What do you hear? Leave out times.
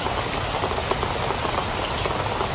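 Steady rain falling, an even patter of drops that does not change.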